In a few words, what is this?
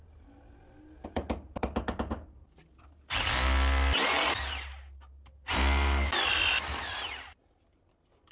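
electric drill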